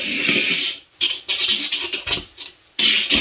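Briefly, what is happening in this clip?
Posca paint-pen tip scratching over paint-layered watercolor paper in short squiggly strokes.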